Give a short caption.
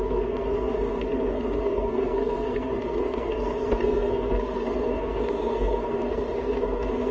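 Wind and road noise from a bicycle rolling steadily along asphalt, picked up by a camera on the bike: a constant low rumble with a steady droning hum over it.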